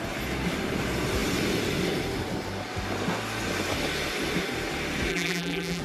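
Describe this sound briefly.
Passenger train coaches rolling past close by at speed.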